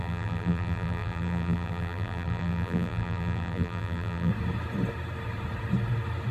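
Voron 3D printer running mid-print: a steady hum with short, irregular pulses from its motors as they move the print head in small strokes.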